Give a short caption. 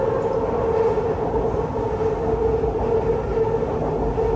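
Bangkok BTS Skytrain metro train in motion: a steady whine over the even rumble of the wheels on the rails.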